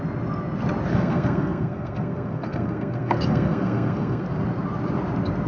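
Claw machine working as its claw is moved and lowered onto a pile of plush toys, over a steady background hum, with one sharp click a little over two and a half seconds in.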